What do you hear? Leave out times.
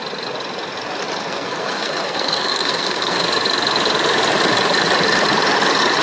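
Gauge 1 live steam model of an NSWGR C32 class locomotive running with its carriages, getting louder as it comes closer and easing off as it passes.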